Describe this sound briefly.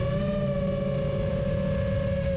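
Four T-Motor F40 Pro II brushless motors spinning 6-inch tri-blade props on an FPV racing quadcopter in flight.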